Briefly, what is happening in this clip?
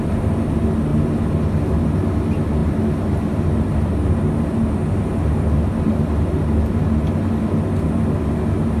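BAe Jetstream 32's Garrett TPE331 turboprop engines and propellers running steadily at taxi power, heard from inside the cabin as a steady drone with several held tones.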